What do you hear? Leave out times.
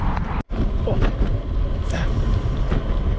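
Wind buffeting an action camera's microphone while riding a mountain bike, with tyre and road rumble underneath.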